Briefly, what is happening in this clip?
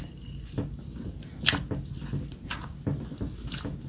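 Slime being kneaded by hand through crumbled pressed eyeshadow in a glass bowl: irregular sticky squelches and small crackling clicks, with a couple of louder pops.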